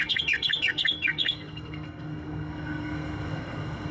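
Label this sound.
bulbul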